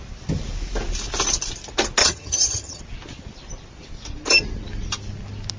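A bunch of car keys jingling and clinking against each other as the ignition key is turned, with the sharpest clinks about two and four and a half seconds in. A faint steady low hum comes on after the second clink.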